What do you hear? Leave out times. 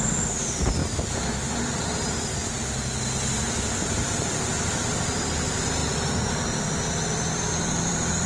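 Canal taxi boat's engine running hard at speed, with water rushing along the hull.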